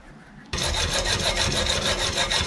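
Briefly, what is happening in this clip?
Hacksaw cutting a brass rod clamped in a bench vise.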